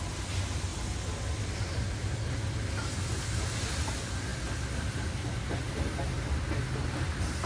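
Heritage steam train rolling slowly past with a steady low rumble, as NSW AD60-class Garratt steam locomotive 6029 comes by. Its steam hiss swells about two and a half seconds in and again near the end.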